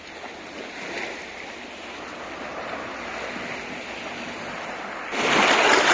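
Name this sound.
sea waves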